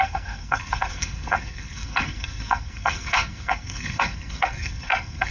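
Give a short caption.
Water buffalo grazing.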